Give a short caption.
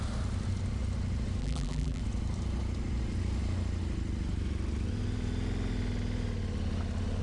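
Adventure motorcycle engines running steadily at low speed over a stony gravel track, with tyre and road noise on top.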